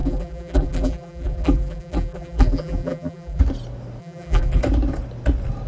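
Computer keyboard being typed on: a string of irregular, uneven keystroke clicks as a short command is entered.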